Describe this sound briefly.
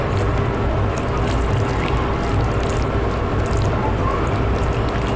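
Fingers mixing rice with dal on a plate: faint wet squishing with many small sticky clicks.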